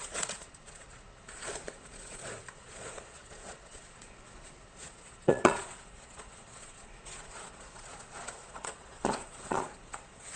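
Plastic cling film pulled off its roll and stretched over a glass bowl, crinkling and rustling in short bouts, with a louder sharp sound about halfway through and a few more near the end.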